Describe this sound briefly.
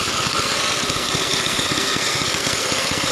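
Band saw cutting through a thick wooden block, running steadily with a fast, even low pulsing throb under the cutting noise.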